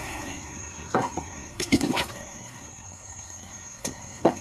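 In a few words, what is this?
insect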